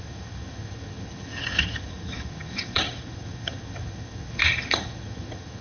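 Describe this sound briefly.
Lipstick tubes and caps handled, giving a scatter of sharp plastic-and-metal clicks.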